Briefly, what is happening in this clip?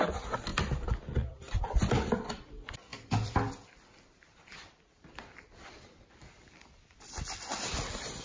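Plastic speaker bags and packaging being handled: rustling and crinkling, with several sharp knocks from the box and foam inserts.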